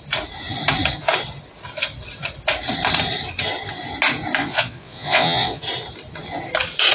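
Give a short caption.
Scattered small plastic clicks and taps from a toy RC bus remote control being handled and fiddled with, with the man's breathing now and then.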